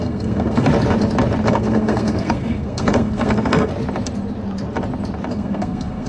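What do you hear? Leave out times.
Nissan Space Runner city bus running in traffic, heard from inside the cabin: its engine drone rises and falls in pitch as the bus speeds up and eases off.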